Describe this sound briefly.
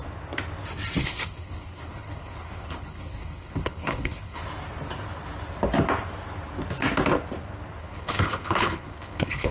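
Claw hammer prying nails and nailed-down wooden battens loose: scattered faint knocks and scrapes in short clusters with quiet pauses between.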